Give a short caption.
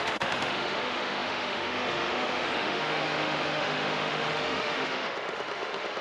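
Machine guns firing continuously in long, unbroken bursts, a dense wall of gunfire.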